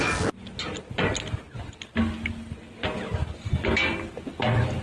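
Footsteps climbing steel checker-plate stairs: a few dull knocks on the metal treads, about a second apart.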